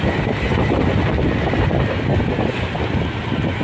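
Wind buffeting the microphone over the steady rumble of a moving vehicle's engine and tyres.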